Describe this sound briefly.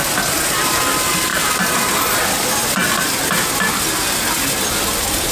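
Metal ladle and spatula repeatedly striking and scraping a large iron wok during stir-frying, over oil sizzling.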